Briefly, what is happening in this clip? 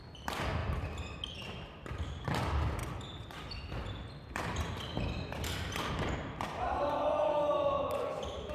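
Badminton doubles play on a wooden gym floor: rackets repeatedly smacking the shuttlecock and shoes striking the court in sharp, irregular hits, with players shouting between some of the strokes.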